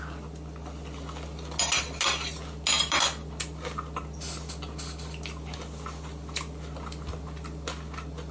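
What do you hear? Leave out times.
Close-up eating sounds: chewing crisp pearl-sugar Liège waffle, with a metal spoon and fork clinking and scraping on a plate.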